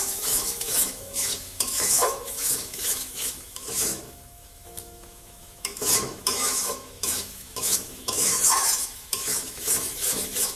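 Metal spatula scraping and stirring grated carrot halwa in a metal karahi, in repeated strokes over a sizzle as the mixture cooks down with sugar. The stirring pauses for about two seconds near the middle.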